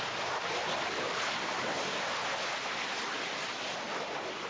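Panavia Tornado F3 jet rolling along the runway close past, its twin RB199 engines giving a loud, steady rushing roar that eases slightly near the end.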